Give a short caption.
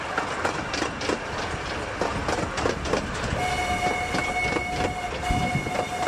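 Miniature railway train running on its narrow-gauge track, heard from a passenger coach: a steady rumble with wheels clattering over the rail joints.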